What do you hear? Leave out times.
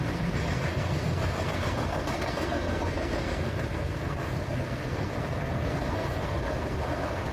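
Freight cars of a passing train rolling by close at hand: a steady rumble of steel wheels on the rails that runs on without a break.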